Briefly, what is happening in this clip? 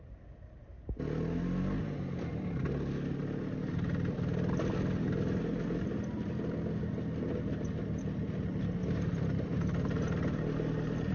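Vespa scooter engine running on the road, its pitch rising and falling with the throttle, under a steady rush of wind and road noise.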